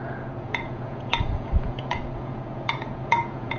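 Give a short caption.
A spoon clinking and scraping against a small bowl while sauce is worked out of it.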